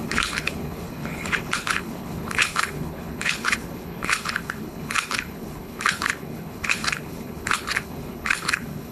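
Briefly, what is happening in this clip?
Hand-held mini sewing machine squeezed by hand to stitch fabric.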